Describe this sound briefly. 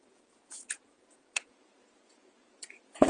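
Scissors snipping through fabric in short, irregular cuts while small web-foot pieces are cut out.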